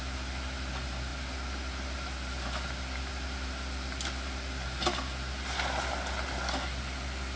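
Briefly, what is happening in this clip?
Compact tractor's engine running steadily.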